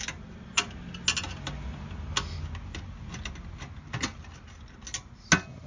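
Small, sharp clicks and ticks at uneven intervals as a screwdriver turns screws out of a monitor's sheet-metal back panel, the sharpest click about five and a half seconds in.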